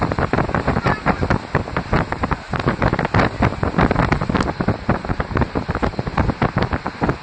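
Wind buffeting the microphone aboard a moving passenger train, gusty and uneven, with the train's running noise underneath.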